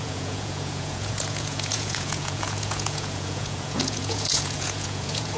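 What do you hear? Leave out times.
Flaky crust of a freshly baked croissant crackling and tearing as hands pull it apart.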